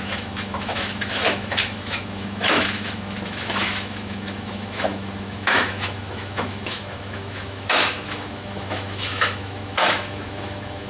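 Plastic grille sections of a 2005 Chevrolet Silverado being pushed into their retaining clips: a string of sharp plastic clicks and snaps, the loudest about two and a half, five and a half, seven and a half and nine and a half seconds in. A steady low hum runs underneath.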